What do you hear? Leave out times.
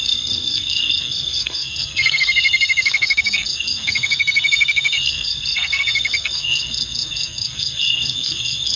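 Insect chorus of crickets: a steady, high, fast-ticking trill.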